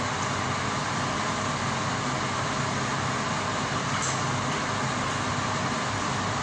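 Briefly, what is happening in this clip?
Steady, even mechanical drone of equipment-room machinery, a low hum with a stronger mid-pitched band, unchanging throughout.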